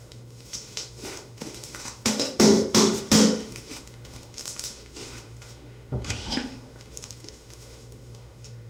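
Fluffy slime squeezed and stretched by hand, making sticky squelches and crackles, busiest about one and a half to three and a half seconds in and again near the middle, over a steady low hum.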